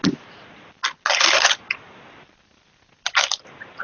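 Background noise coming through a video call from another participant's unmuted phone: a few sharp clicks, a short burst of noise about a second in, and more clicks near the end.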